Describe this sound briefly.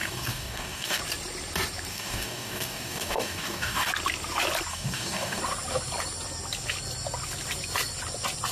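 Irregular sharp knocks and short scraping noises, spaced unevenly, with a faint steady hiss beneath.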